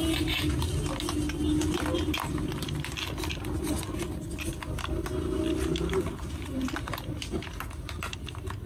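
Scattered plastic clicks and rattles as a battery cell is fitted into a toy RC car's plastic battery compartment and the cover is handled, over a steady low hum.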